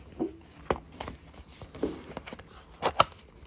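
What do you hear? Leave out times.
Cardboard box and plastic wrapping being handled and opened: scattered taps, clicks and light crinkles.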